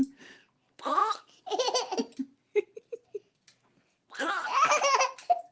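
Toddler laughing hard: two long bursts of high-pitched belly laughter, one about half a second in and one near the end, with short giggles between.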